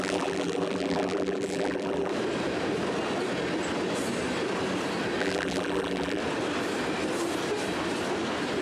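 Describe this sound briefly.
Freight train of coal hopper cars rolling steadily past: a continuous loud rumble with the clatter of steel wheels on the rails.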